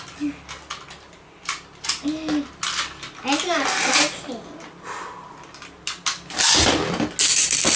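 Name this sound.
spinning top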